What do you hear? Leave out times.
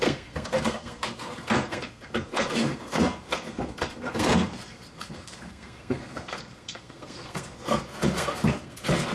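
Cardboard box being opened and its contents handled: irregular knocks, clicks and scrapes.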